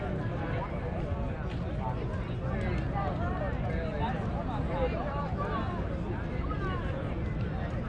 Hasenheide, Berlin, Deutschland - party crowd
because of the lack of open clubs during the pandemic, the international party crowd has shifted to parks. The pressure on the green patches within the city during this spring have been immense, parks are wasted and polluted, and drying out because of missing rain.u
(SD702, Sennheiser MKH8020)
21 June 2020, 21:55